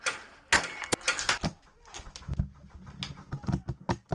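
Airsoft gunfire in a wooden hut: an irregular string of sharp cracks, thickest in the first second and a half, with scattered ones after.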